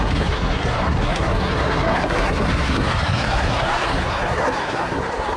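Wind buffeting the microphone over water rushing and splashing along the hull of a kayak under sail. The noise is steady throughout.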